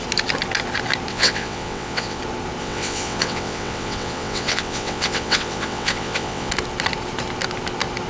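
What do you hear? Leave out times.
Small hard-plastic clicks, taps and short scrapes from a Mini 4WD chassis and its clear body being handled, in irregular clusters, with a faint steady hum underneath.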